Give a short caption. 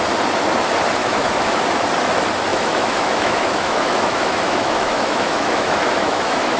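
Waterfall pouring into a pool: a steady, even rush of falling water that doesn't change.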